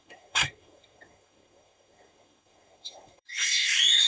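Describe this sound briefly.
A spatula knocks and scrapes faintly against the steel bowl of a KitchenAid stand mixer, two small knocks standing out.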